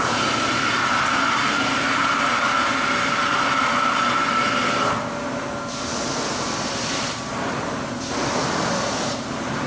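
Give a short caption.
Hot water extraction carpet-cleaning wand running over carpet.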